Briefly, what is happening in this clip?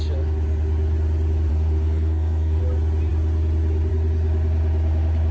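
Porsche 928's V8 idling steadily through its dual exhaust just after startup.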